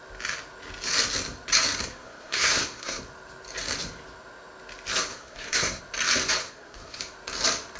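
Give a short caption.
Table knife spreading butter on a slice of bread on a wooden cutting board.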